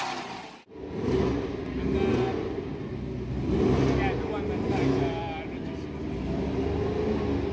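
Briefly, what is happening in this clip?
Lotus 88 Formula One car's Cosworth DFV V8 firing up and revving hard in quick, very loud blips, which the caption calls one of the loudest things ever heard.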